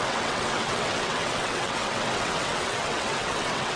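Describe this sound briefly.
Steady rain falling onto puddles: an even, unbroken hiss.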